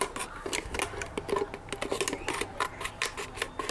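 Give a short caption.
Scissors cutting around a thin plastic water bottle: a quick, irregular run of sharp snips and crackles as the blades bite and the plastic flexes.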